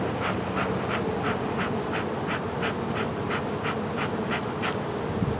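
Honey bees buzzing around a hive box in a steady hum, with a regular ticking about three times a second over it.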